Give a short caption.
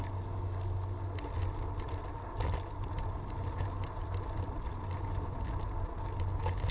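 Steady wind rumble on a bicycle-mounted camera's microphone during a fast downhill on a dirt road. Over it, the bike's tyres run on loose dirt and gravel, with frequent short rattling clicks as it goes over bumps.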